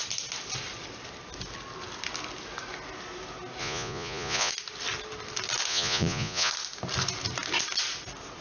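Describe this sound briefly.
Crunchy floam slime, blue slime full of polystyrene foam beads, being squeezed and kneaded by hand.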